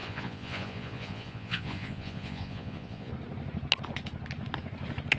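Footsteps through dry leaf litter with three sharp twig-like snaps, over a steady low rumble.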